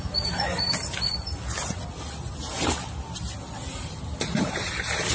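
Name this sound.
songbird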